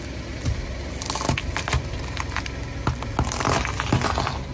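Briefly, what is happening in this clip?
A car tyre rolling slowly over objects on asphalt and crushing them.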